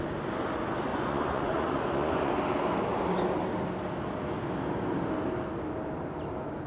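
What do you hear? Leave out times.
Boeing 747-8's four GEnx turbofan engines on final approach for landing.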